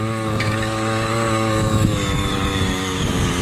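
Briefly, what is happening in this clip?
Small petrol engine of a foldable mini power tiller running steadily under load.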